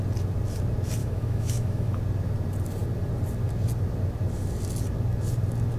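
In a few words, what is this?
scratching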